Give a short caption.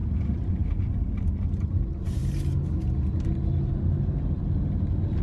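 Steady low rumble of a car driving, heard from inside the cabin.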